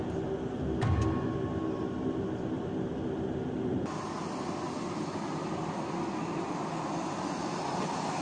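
Cabin drone of a turboprop airliner taxiing, a steady hum with several tones, with a couple of brief knocks near the start. About three and a half seconds in it cuts suddenly to a steady rushing noise of aircraft engines heard outside on the apron.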